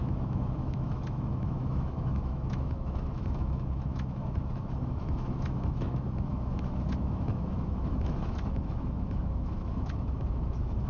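Engine and road noise inside a moving truck's cab at highway speed: a steady low drone, with a faint sharp click about every second and a half.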